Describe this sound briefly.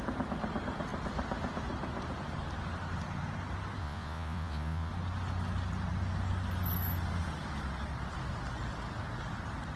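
Cars creeping past in a slow line of traffic, a steady hum of engines and tyres.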